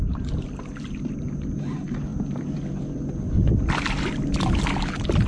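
A small fish splashing and thrashing at the water surface as it is released beside the boat: a burst of splashing starts a little past the middle and lasts about two seconds, over a steady low rumble.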